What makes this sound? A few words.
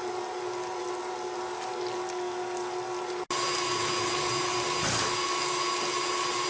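stand mixer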